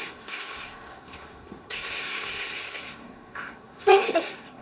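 Bathwater splashing and plastic bath toys knocking as a toddler plays in the tub, with about a second of steady pouring, sloshing water in the middle. A child's voice babbles briefly near the end.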